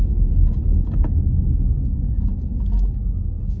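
Low rumble of a car heard from inside the cabin, engine and road noise as it pulls into a parking spot, with a couple of faint clicks about a second in.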